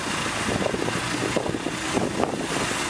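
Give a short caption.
Backhoe loader's diesel engine running steadily as the machine moves back and forth clearing snow.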